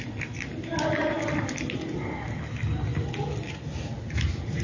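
Cat eating dry kibble: faint, irregular crunching clicks as it chews.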